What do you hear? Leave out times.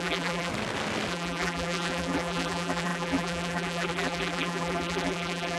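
Onboard sound of an Easy Glider Pro RC motor glider in flight: its electric motor and spinning propeller give a steady hum under heavy wind noise from the airflow over the microphone.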